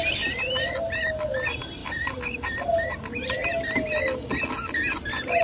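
Budgerigar chicks in a nest box making food-begging calls: a rapid stream of short, high chirps, several a second, over longer, lower calls that slide down in pitch.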